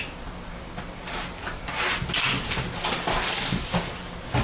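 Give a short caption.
Hockey card packs being torn open and the cards handled.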